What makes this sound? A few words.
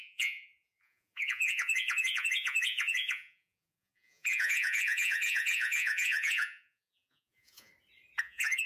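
bulbul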